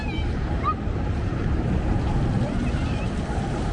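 Ground-nozzle fountain jets spraying and splashing onto wet stone paving, a steady rushing noise, with wind rumbling on the microphone. Short distant voices cry out near the start and about a second in.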